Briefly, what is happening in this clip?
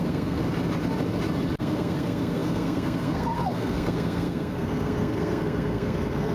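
Steady roar of a Boeing 737 airliner cabin in flight, jet engine and airflow noise with a constant low hum, heard from a window seat over the wing during descent.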